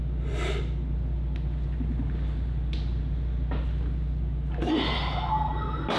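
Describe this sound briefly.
A man's sharp, loud breaths and exhales during a set of heavy barbell squats, coming several times.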